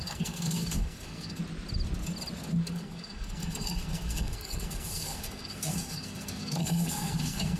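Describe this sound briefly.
Fence wire being unrolled and dragged through dry grass and cedar branches: irregular rustling and crackling with a few sharp snaps, over a low rumble.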